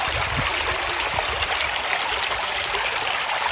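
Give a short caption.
Small brook flowing: a steady rush and trickle of running water.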